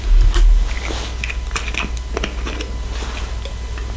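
Plastic water bottle being handled and opened: faint scattered clicks and crinkles of plastic, with a low thump about half a second in.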